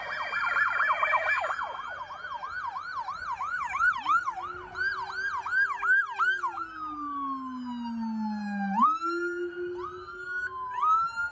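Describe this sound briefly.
Police cruiser sirens from several passing cars at once, overlapping.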